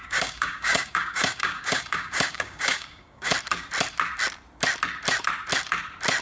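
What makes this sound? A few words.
gel blaster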